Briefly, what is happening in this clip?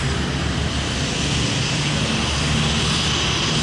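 Twin Pratt & Whitney Canada JT15D turbofans of a Cessna Citation 501 running at taxi power: a steady high whine over a rushing hiss.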